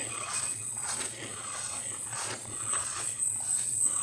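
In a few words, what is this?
footsteps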